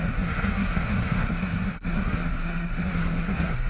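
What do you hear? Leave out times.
A VW Tiguan driving, picked up by a camera suction-mounted on its hood: a steady rush of wind and road noise over a low hum.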